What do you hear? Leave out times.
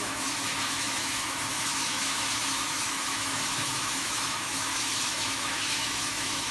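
Jonsen Sander SD300-WJS+3D wet-operation deburring machine running, with a wide sanding belt and three planetary disk brush heads: a steady hiss over a steady mechanical hum.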